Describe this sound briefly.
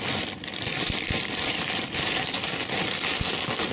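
Thin plastic wrapper crinkling steadily as a folding knife is worked out of it, with a few sharper clicks along the way.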